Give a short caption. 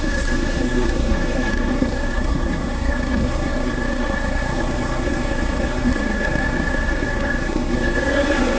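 An aircraft's engine and propeller drone steadily, heard from on board during low, slow flight, with a thin constant whine above the rumble.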